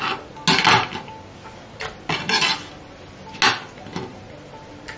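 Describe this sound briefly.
Kitchen knife knocking against a glass cutting board while peeled tomatoes are chopped.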